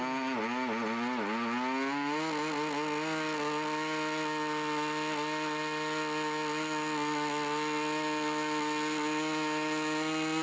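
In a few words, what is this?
model engine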